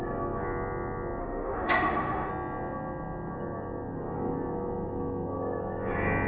Soundscapes > Nature
Here are a few edits from a long recording (12 hour) of storm Bert November 2024 here in central Scotland. The sounds are both the wind swelling on the harp in addition to the rain hitting the strings of my DIY electric aeolian harp. THis is a selection of short edits that reflect the more interesting audio moments captured.